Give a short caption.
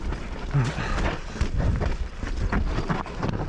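Electric mountain bike rolling fast down a rough dirt singletrack: tyre noise on mud and roots, with frequent short knocks and rattles from the bike over bumps, over a constant low rumble of wind on the helmet-mounted camera.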